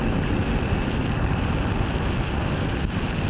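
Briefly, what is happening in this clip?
Silenzio 45 electric scooter riding along a road, with wind rushing over the microphone and road noise.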